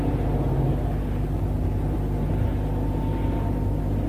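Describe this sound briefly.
Steady low mechanical hum and rumble, even throughout, with no sudden events.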